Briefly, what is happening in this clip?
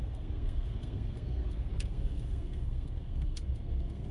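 Car driving, heard from inside the cabin.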